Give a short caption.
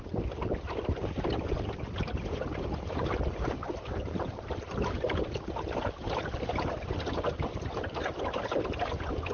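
Water splashing and lapping along the hull of a small wooden sailing dinghy under way, mixed with wind buffeting the microphone.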